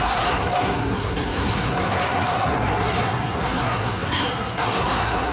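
Genie 4124 garage door opener running, its drive moving the sectional door along the rail with a steady mechanical rattle, a thin whine that comes and goes, and a few sharp clicks.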